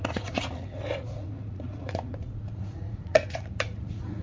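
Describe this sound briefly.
A kitchen knife scraping and tapping chunks of avocado off into a steel mixer jar, with irregular sharp clinks and knocks of the blade against the metal rim. A steady low hum runs underneath.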